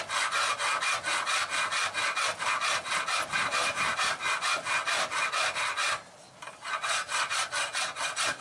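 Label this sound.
hand file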